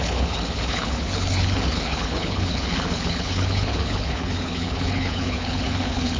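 Six-cylinder petrol engine of an old outside-broadcast van running steadily, a low even hum.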